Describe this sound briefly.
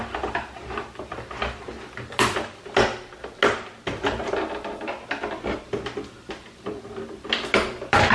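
Plastic case of a Philips 243V5LHAB LCD monitor being pried apart by hand and screwdriver: irregular sharp clicks and snaps of the bezel clips and panel, with scraping and creaking of plastic in between.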